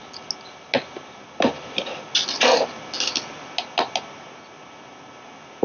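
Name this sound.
utensil tapping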